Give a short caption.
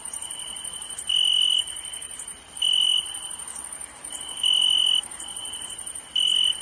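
Night insect chorus: crickets trilling near one high pitch.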